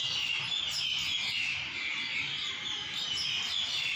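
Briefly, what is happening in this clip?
A dense chorus of many small birds chirping and twittering at once, high-pitched and continuous.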